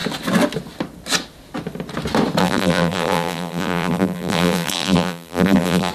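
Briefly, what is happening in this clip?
Water poured from a small watering can into a glass terrarium, splashing onto moss and soil and dripping, in several louder stretches. Sharp clicks and light knocks of small parts being handled come in between.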